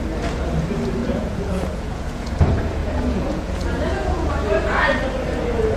Field recording is one thing to do during siesta.
Beware of the dog!